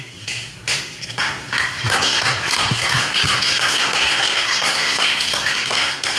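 A small crowd clapping: a few scattered claps about half a second in, building into steady applause from about one and a half seconds in.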